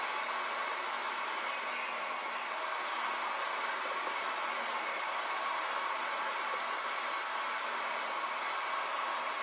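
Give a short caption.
Table saw running with a steady whir while a plywood workpiece is pushed along the fence past the blade.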